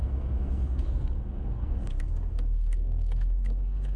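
Steady low engine and road rumble heard inside a van's cabin while driving, with a few light clicks or rattles in the second half.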